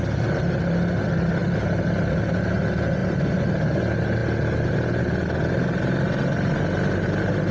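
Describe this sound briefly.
BMW R1200 GS Rallye's boxer twin engine running at steady cruising speed, under an even rush of wind and road noise.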